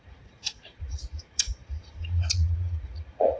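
Eating sounds close to the microphone: scattered mouth clicks and smacks of chewing, with a low rumble about one and a half seconds in.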